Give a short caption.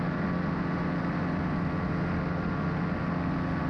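Paramotor engine and propeller running at a steady throttle in flight, one unchanging pitch.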